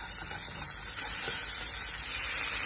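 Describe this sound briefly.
Salmon fillets sizzling in hot coconut oil in a stainless steel frying pan as they are turned over with a slotted metal spatula.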